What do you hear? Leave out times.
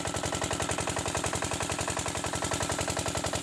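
Kirloskar single-cylinder diesel pumpset engine catching on a hand start.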